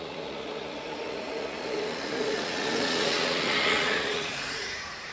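UAZ-452 van driving past on a frozen dirt track: its engine and tyre noise grow louder, peak about three and a half seconds in, then fade as it moves away.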